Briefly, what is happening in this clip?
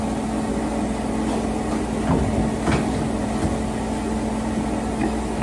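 Kitchen handling noises: scattered knocks and clicks as a refrigerator door is opened and a plastic cake container is handled.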